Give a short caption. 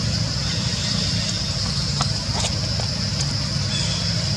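Steady outdoor background noise: a low rumble under a continuous high-pitched buzz.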